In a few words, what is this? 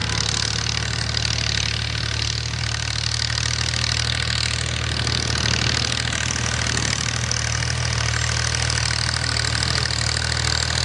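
tractor engine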